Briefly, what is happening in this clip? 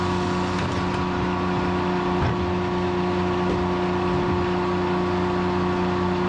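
A 1953 Detroit Diesel two-stroke power unit driving a Corley circular sawmill, running steadily at a constant speed with the blade spinning free and no drop in speed from a cut. Occasional faint knocks are heard over it.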